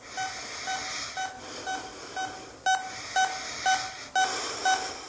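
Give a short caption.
Hospital ECG heart monitor beeping.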